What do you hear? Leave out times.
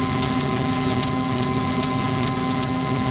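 Cessna 152's Lycoming O-235 four-cylinder engine and propeller droning steadily, heard inside the cabin.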